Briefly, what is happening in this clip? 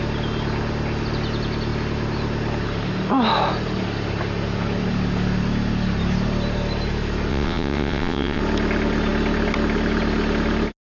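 Steady low hum of an idling vehicle engine.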